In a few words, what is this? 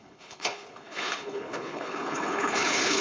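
wood lathe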